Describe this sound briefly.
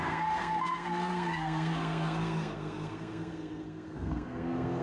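Supercar engines revving hard and accelerating on a race circuit, across several short clips, their pitch climbing as the revs rise.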